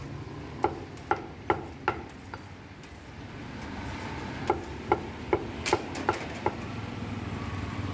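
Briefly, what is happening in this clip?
Busy market street noise with motor engines running steadily.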